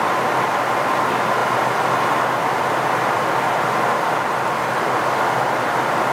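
Steady rushing noise inside the cockpit of a KC-135 Stratotanker in flight, the airflow and jet engines blended together, with a faint low hum underneath.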